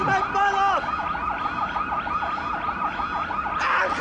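Police car siren in a fast yelp, its pitch warbling up and down several times a second. Right at the end, a man starts to shout.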